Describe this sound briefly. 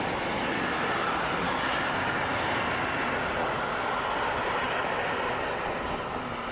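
Freight train of covered sliding-wall goods wagons rolling steadily past on steel rails, the wheels making a continuous rumbling, rattling noise.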